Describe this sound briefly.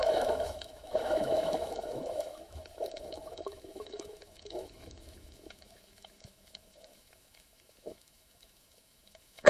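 Water sloshing and gurgling heard through an underwater camera, muffled, over a steady hum, with a few sharp knocks.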